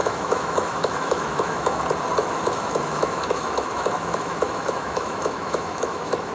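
Crowd applauding, with a steady run of individual claps about four a second standing out over the general clapping.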